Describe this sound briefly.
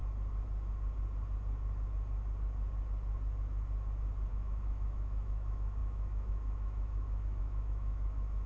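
Coach bus diesel engine idling, heard from the driver's seat: a steady low rumble with a faint steady whine above it.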